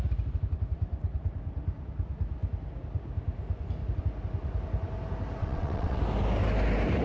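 A motor vehicle driving past on the road, its noise swelling to its loudest about six and a half seconds in, over a steady low fluttering rumble.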